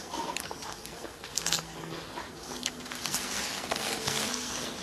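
A person chewing sushi, with soft wet mouth clicks and a few short, low hums.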